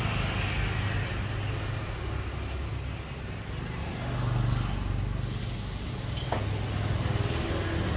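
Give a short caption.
A knife chopping on a wooden cutting board.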